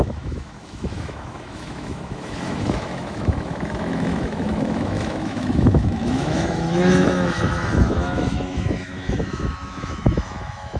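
Two-stroke gas engine of a giant-scale RC Cub (a DLE 170 twin) throttling up for the takeoff run, its pitch rising from about halfway through. Gusty wind buffets the microphone throughout.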